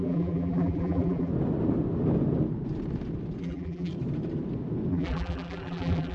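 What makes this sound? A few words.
wind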